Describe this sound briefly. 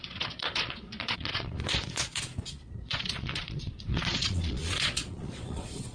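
Irregular light clicks, scrabbling and rustling from a kitten playing with a string wand toy: paws and claws on a bamboo floor mat and a sisal scratching post, and the string dragging.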